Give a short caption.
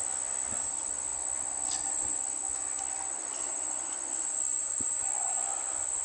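Steady high-pitched buzzing of insects in the marsh vegetation, holding one unbroken tone.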